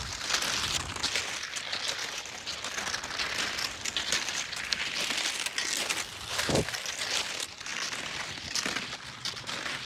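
Cross-country skis sliding and crunching over crusty, icy snow in a steady rough hiss, with a low thump about six and a half seconds in.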